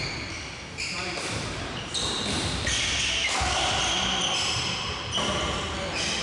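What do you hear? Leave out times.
Badminton rally on an indoor court: rackets hitting the shuttlecock in sharp smacks and court shoes squeaking on the wooden floor, over the chatter of voices echoing in a large hall.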